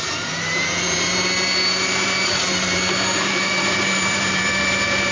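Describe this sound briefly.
Electric centrifugal juicer's motor running, its pitch sagging and recovering again and again as carrots and fruit are pushed down the feed chute onto the spinning cutter disc.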